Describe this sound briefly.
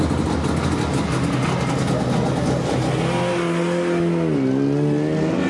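BMW touring race car's engine heard from inside the cockpit under hard acceleration on track. The pitch climbs through the revs and drops back at each gear change, several times over.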